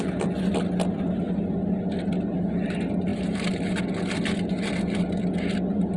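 Steady low hum of a pickup truck running while parked, heard from inside the cab, with a few light clicks and rustles of food wrappers.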